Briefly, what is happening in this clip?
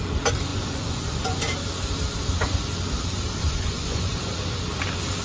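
Butter sizzling on a large flat iron tawa griddle.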